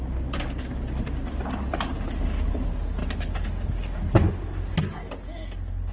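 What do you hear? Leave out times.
A football being kicked around on bare ground: a few sharp thuds.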